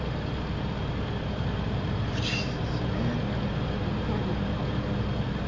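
A boat's engines running at a steady idle, heard from the inside helm, with a brief high hiss about two seconds in.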